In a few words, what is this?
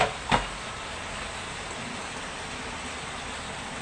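cutting board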